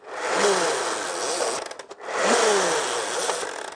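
Nerf Zombie Strike Rev Reaper blaster worked twice by its slide handle: each stroke spins its geared saw-blade disc with a loud whirring rattle lasting about a second and a half.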